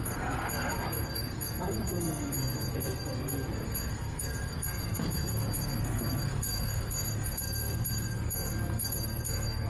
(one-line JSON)
{"title": "Clifton, Louisville, KY, USA - Ringing (Michael)", "date": "2013-11-19 16:00:00", "description": "A man (Michael) ringing a bell and talking to people at the entrance of a supermarket amid shopping carts and cars.\nRecorded on a Zoom H4n.", "latitude": "38.26", "longitude": "-85.70", "altitude": "142", "timezone": "America/Kentucky/Louisville"}